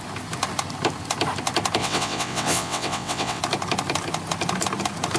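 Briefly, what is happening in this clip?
A rapid run of light metallic clicks and ticks from hand adjustments on a small home-built metalworking machine while it stands stopped.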